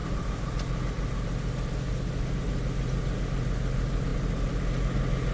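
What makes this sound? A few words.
engine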